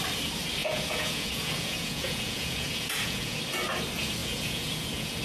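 Oil sizzling steadily in a frying pan on a gas stove, with three sharp knocks of a metal spatula against the cookware, the loudest about three seconds in.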